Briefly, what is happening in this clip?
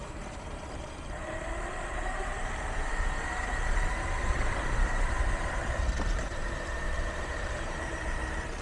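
Electric mountainboard's Trampa steel helical gear drive (7:1 reduction) whining over the rumble of its wheels on pavement.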